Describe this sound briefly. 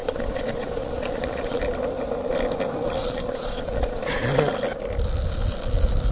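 Skateboard wheels rolling steadily along asphalt.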